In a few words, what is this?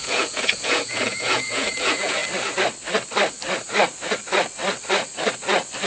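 hand saw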